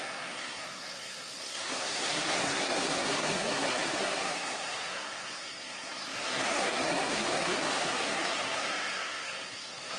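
Sea waves washing in and out, a rushing noise that swells and fades about every four seconds.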